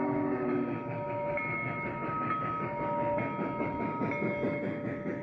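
G scale MTH Big Boy model steam locomotive passing, its onboard sound system giving a low steam whistle that cuts off about half a second in, followed by the clatter of the tender's and coaches' wheels rolling over the track.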